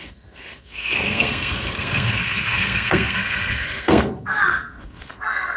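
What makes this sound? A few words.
crow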